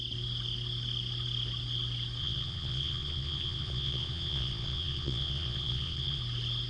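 Night ambience of crickets chirring steadily in a high, continuous band, with a low steady hum underneath.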